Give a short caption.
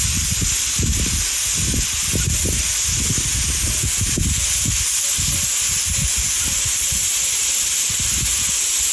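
Irrigation sprinklers spraying water with a steady hiss.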